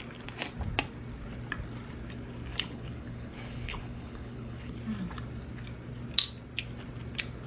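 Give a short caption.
Close-miked chewing and biting of barbecue-sauced rib meat pulled off the bone with the teeth, with wet mouth smacks and clicks scattered throughout.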